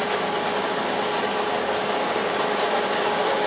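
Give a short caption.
Inside a 2002 Blue Bird CS transit bus cruising at highway speed: the steady drone of its Cummins ISL9 diesel and Allison B400R automatic transmission mixed with road and tyre noise.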